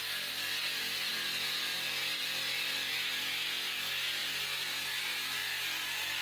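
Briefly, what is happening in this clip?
Electric angle grinder fitted with a sanding disc, running steadily as it sands the face of a wooden door: a constant motor tone under the hiss of the disc on the wood.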